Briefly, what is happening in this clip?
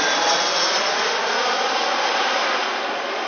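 Jet aircraft passing overhead.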